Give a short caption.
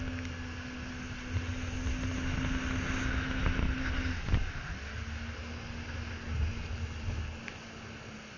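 Jet ski engine running at speed over a steady rush of water spray.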